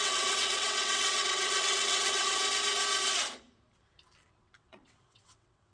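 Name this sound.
electric winch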